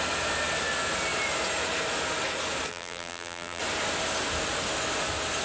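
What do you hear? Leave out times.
Manitowoc 14000 crawler crane's diesel engine running steadily.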